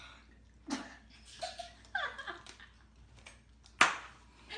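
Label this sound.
laughter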